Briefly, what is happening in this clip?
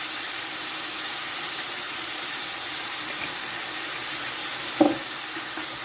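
Chicken pieces with garlic, onion and tomato sizzling steadily in hot oil in a wok.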